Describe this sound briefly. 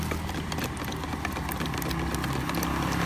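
Street traffic.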